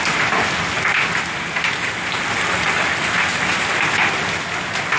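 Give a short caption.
Heavy hail mixed with rain falling, a dense patter of countless small ice and water impacts.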